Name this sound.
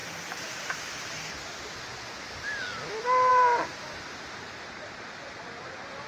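cattle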